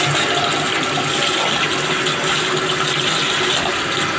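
Water running steadily from a hose onto a heap of wet clothes as they are rinsed and wrung by hand.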